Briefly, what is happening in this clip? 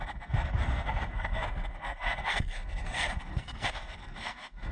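Wind buffeting a body-worn camera's microphone while a climber scrambles over boulders, with scuffing and rustling against the rock.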